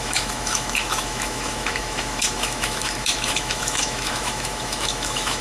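Close-miked chewing of chop steak with the mouth closed: soft, wet mouth clicks and smacks, with a few sharper clicks standing out.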